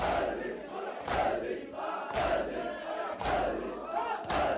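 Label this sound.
crowd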